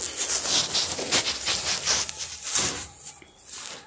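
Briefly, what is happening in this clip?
Handling noise from a concealed camera phone being moved about: rustling and rubbing on the microphone with sharp knocks and bumps.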